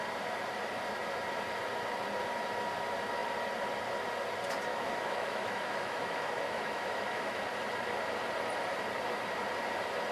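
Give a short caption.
Metal lathe running at a steady speed with a constant whine while a small brass part is machined.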